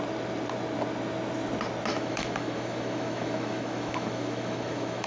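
About half a dozen faint, sharp clicks at irregular intervals over a steady low hum.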